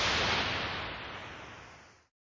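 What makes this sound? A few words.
sound effect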